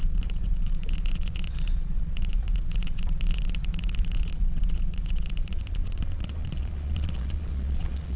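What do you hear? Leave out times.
Vehicle engine running with a steady low rumble while driving slowly over a dirt road, heard from inside the cab.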